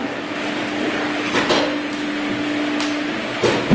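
Irregular knocks, about five, over a steady hiss and a constant low hum that stops about three seconds in.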